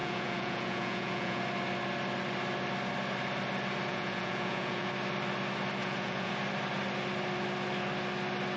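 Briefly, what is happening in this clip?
Generator engine running at a steady speed, powering the farm during a power outage.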